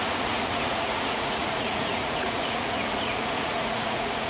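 Steady outdoor background hiss, with a few faint high chirps and one small click about two seconds in.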